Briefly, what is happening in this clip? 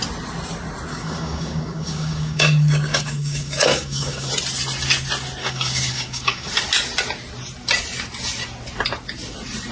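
Irregular clicks, taps and knocks of hard parts being handled and fitted together, as in assembling a cup sealing machine, with a few sharper knocks standing out.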